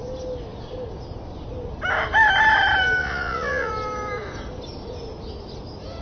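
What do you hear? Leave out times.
Farmyard ambience.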